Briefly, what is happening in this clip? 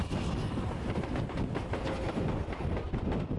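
LSWR T9 4-4-0 steam locomotive and its coaches passing close by: the engine goes by first.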